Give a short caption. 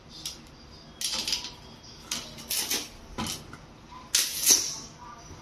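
Raw green bananas being snapped off the bunch by hand and set down on a stone countertop: a run of irregular, sharp snaps and knocks with short quiet gaps between them.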